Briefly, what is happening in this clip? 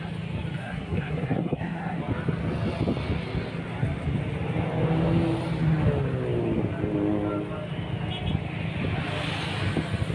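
Street traffic heard from a moving vehicle: a steady engine drone with motorcycles and cars passing, and a few indistinct voices.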